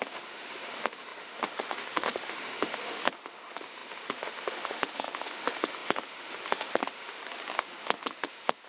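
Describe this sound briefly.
Steady rain falling, with many close, sharp drop hits on leaves and ground.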